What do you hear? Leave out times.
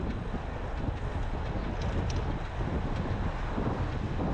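Wind buffeting the microphone on a moving bicycle: a steady, loud rumble with a few faint ticks from the bike.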